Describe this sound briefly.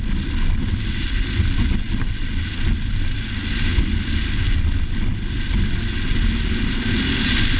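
Truck driving down a dirt road: a loud, steady low rumble of engine, tyres and wind.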